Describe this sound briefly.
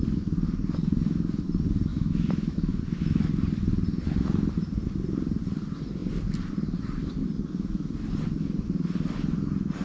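Domestic grey cat purring steadily while being stroked on the head: a close, continuous low rumble.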